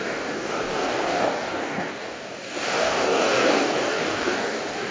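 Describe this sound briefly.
Small surf breaking and washing up a sandy beach.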